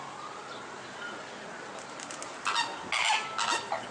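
Flamingos honking: a quick series of about five loud, goose-like calls starting about two and a half seconds in.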